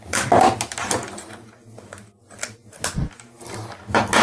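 Scattered light clicks and rustles of a USB mouse cable and plug being handled and pushed into a Raspberry Pi 3's USB port, with the sharpest clicks about half a second in and near the end.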